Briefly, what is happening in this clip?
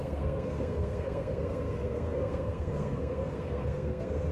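Berlin U-Bahn train running at speed, heard from inside the passenger car: a steady rumble of wheels on rail with a faint steady whine.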